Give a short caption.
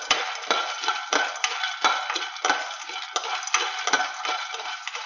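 Peanuts, dry red chillies, garlic and cumin being stirred around a dry nonstick pan with a spatula: a steady rattle and scrape of nuts against the pan, with many small clicks.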